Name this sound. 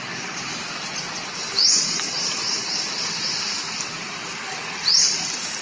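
animal call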